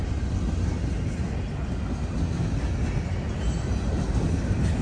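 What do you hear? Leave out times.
Covered hopper cars of a freight grain train rolling past close by: a steady, loud rumble of steel wheels on the rails, with a few brief high squeaks now and then.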